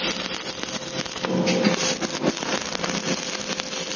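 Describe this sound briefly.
Stick (arc) welding with a 2.6 mm electrode on steel tube and plate.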